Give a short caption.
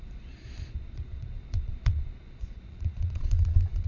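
Typing on a computer keyboard: single hard keystrokes and short runs of key clicks at irregular intervals, each with a low thud, separated by pauses.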